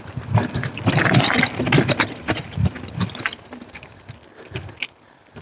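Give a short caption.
Mountain bike rattling and clattering as it is ridden over rough, rocky trail, with many sharp knocks and jangles from the frame, chain and parts.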